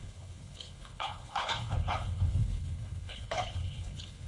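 A run of irregular clicks and light scrapes from a small metal tin being handled and fidgeted with in the hands.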